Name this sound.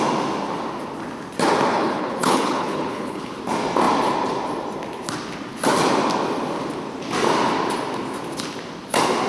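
tennis ball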